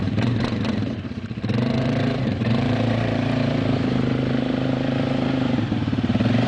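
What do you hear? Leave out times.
2008 Suzuki King Quad 750AXi's single-cylinder four-stroke engine running through a Yoshimura aftermarket exhaust as the ATV is ridden.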